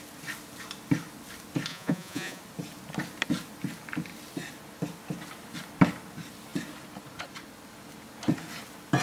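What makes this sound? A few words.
stirring pan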